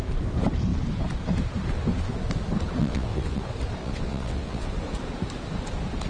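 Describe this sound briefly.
Wind buffeting an action camera's microphone as it is carried at a run.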